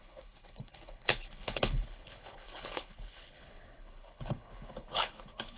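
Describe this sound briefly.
A trading-card blaster box being torn open by hand: irregular crinkling and tearing of its wrap and cardboard, in short scattered crackles with small pauses between.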